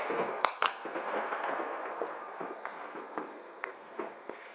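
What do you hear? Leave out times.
Gunfire during an armed clash.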